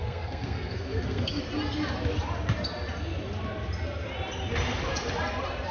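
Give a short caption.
Basketball bouncing on a hardwood gym floor amid the chatter of players and spectators, with sharp knocks scattered through and the hall's echo behind it.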